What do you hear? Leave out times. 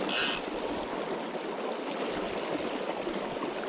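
River water flowing steadily.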